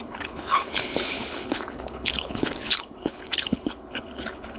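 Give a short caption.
Close-miked eating of cold spicy noodles mixed with raw shredded cabbage.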